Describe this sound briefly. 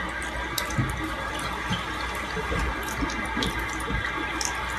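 Tap water running steadily from a faucet into a ceramic sink and splashing onto a cat's fur, with a few small sharp clicks.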